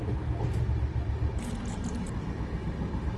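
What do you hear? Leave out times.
Passenger train coach running along the track, heard from inside the coach near the door.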